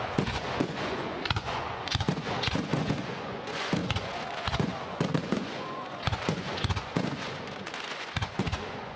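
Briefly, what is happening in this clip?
Fireworks display.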